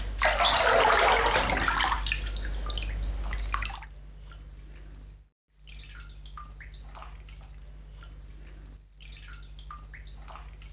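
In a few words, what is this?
bathwater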